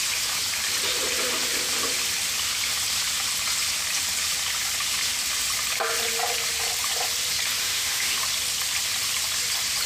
Berkeley - stream /2/ above the Woodbridge trail running into a Strawberry creek - Berkeley - stream above the Woodbridge trail running into a Strawberry creek
stream narrowed into a tube underneath a trail.. I threw small stones in it to hear a sound of them rolling down the tube